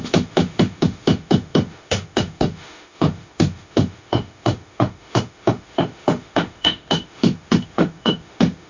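Small hammer tapping rapidly and evenly on the plastered brick wall of a stove, about four knocks a second with a brief break about two and a half seconds in: sounding out the masonry to find the hollow flue channel inside.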